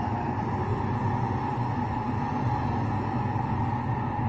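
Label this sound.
drone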